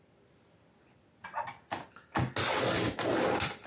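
Sliding-blade paper trimmer cutting a strip of cardstock: silent at first, a couple of short clicks about one and a half seconds in, then about a second and a half of steady scraping as the blade runs along the rail.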